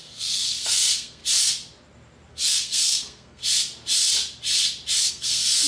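Electric pressure cooker venting steam through its release valve in a quick pressure release: a string of short hissing spurts as the valve is worked, settling into a steady hiss about five and a half seconds in.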